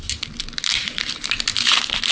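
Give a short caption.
Foil wrapper of a Pokémon trading card booster pack being torn open and crinkled by hand: an irregular run of rips and crackles.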